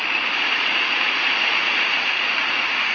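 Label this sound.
radio static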